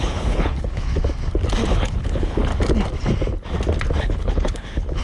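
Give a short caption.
Mountain bike, a Norco Range, descending a dirt and root singletrack at speed: a dense, irregular clatter of tyre, chain and frame knocks as it rattles over roots and ruts, over a constant low wind rumble on the bike-mounted action camera's microphone.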